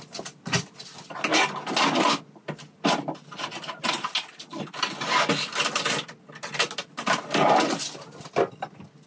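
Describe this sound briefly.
Kitchen cupboard doors and household items being handled: irregular clicks, knocks and clatter as things are put on shelves and set down on the counter, with some rustling.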